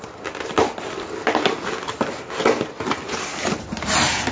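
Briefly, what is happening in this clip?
Packaging crinkling and rustling as a cardboard parcel is unpacked by hand.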